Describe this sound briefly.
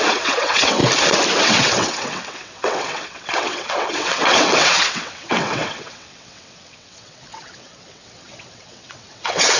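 Water splashing and sloshing as a person swims through a muddy river.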